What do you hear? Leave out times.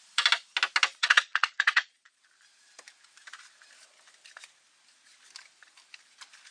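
Green bamboo being worked by hand: sharp hollow knocks and cracks as a machete splits a bamboo section and bamboo poles clack together while being laid and tapped into a floor, many strikes in quick, uneven succession.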